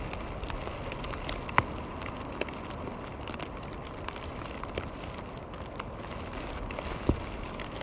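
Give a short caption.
Heavy snowfall in a forest: a steady soft hiss with many small, scattered ticks and taps of wet snow landing.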